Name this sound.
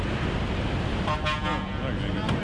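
vehicle horn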